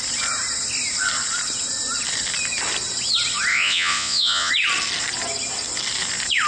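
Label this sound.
bird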